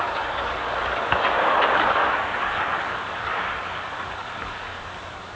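A car driving at night: a steady hiss of tyre and road noise that fades away gradually, with a few faint clicks.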